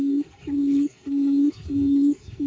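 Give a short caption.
A recorded quail call played through a speaker.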